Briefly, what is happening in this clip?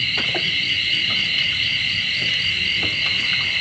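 Night insect chorus.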